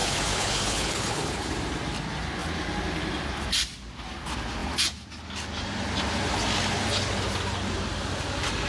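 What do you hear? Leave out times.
Classic cars rolling slowly past close by, their engines running as a steady low drone.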